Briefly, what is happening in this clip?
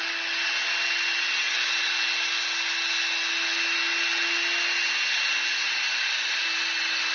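A few knocks and clicks as an oak board is handled.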